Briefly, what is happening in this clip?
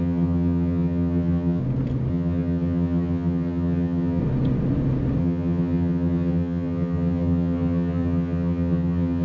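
Cabin drone of a BAe Jetstream 41's Garrett TPE331 turboprops and propellers at approach power on final approach and landing.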